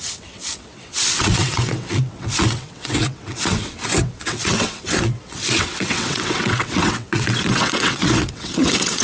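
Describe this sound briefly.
Hands squishing, folding and squeezing slime: irregular sticky crackles and pops.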